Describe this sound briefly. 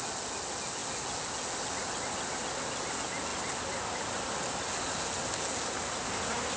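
Steady buzzing of many honeybees in flight around an opened hive; the colony is agitated by the inspection, with some angry bees flying around the beekeeper.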